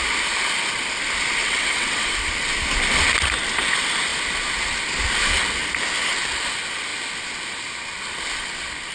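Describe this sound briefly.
Whitewater rapids rushing around a kayak.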